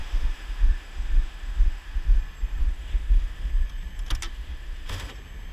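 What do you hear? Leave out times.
Heavy-duty wrecker's diesel engine idling with a steady low rumble, with a few sharp clicks and knocks from the cab door and handholds as someone climbs out of the cab.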